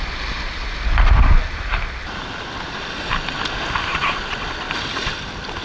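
Surf washing and breaking over shore rocks with wind buffeting the microphone, heard muffled through a GoPro's waterproof case; a louder low rush about half a second in.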